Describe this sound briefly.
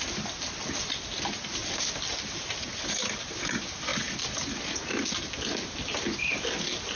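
Goats eating dry fodder stalks: faint, scattered crunching and rustling as they bite and pull at the stalks, with a few sharper crunches.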